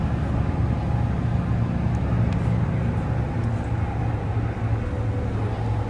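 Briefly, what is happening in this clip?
Inside a moving city bus.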